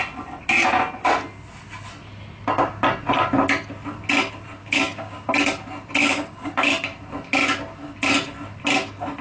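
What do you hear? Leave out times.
A drill press cutting through a painted sheet-metal panel with a step drill bit.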